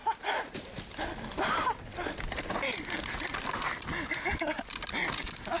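Mountain bike rolling down a dirt forest trail: steady tyre and wind rumble on the camera with frequent clicks and rattles from the bike over the ground, and a few short wordless vocal sounds from the riders.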